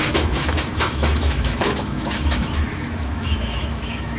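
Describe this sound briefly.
Light clicks and taps of a soldering iron and desoldering tools against a CRT television's circuit board, over a steady low hum.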